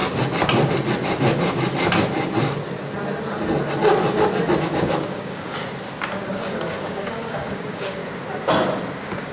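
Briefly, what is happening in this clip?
Tenon saw cutting through wood by hand in quick, even back-and-forth strokes.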